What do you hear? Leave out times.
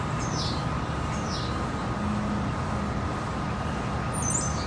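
Small birds chirping now and then: short, high, falling chirps scattered throughout, over a steady low background rumble and a faint steady tone.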